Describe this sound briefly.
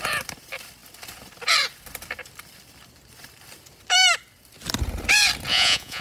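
Parrots giving loud, harsh squawks in repeated bursts, several calls close together in each burst, with short pauses between bursts.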